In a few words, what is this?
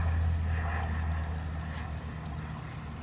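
motor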